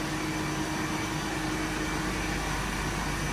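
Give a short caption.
Breathable PE film extrusion line running: steady factory machinery hum from motors and rollers, with several steady whining tones over a noisy rush.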